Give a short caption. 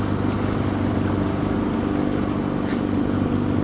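Outboard motor on a small jon boat running steadily.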